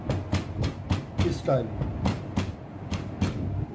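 Chef's knife chopping a red chilli into thin slices on a plastic cutting board: a steady run of sharp knocks of the blade hitting the board, about three a second.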